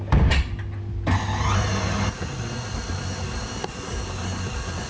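A loud thump, then about a second in a stand mixer's motor starts and runs steadily, its paddle attachment beating dry baking ingredients in a steel bowl.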